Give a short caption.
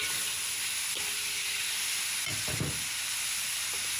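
Sliced pork belly sizzling in a steel wok, stir-fried with a metal spatula that scrapes and knocks against the pan at irregular moments.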